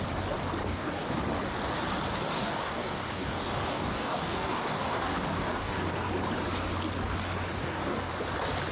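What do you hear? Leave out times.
Surf washing against the jetty's granite blocks.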